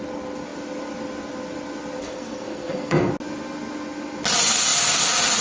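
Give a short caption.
Wire-feed (MIG) welder laying a tack weld on steel.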